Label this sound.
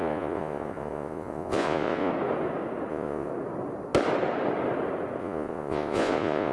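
firework cake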